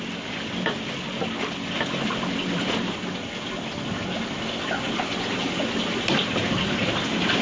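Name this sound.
water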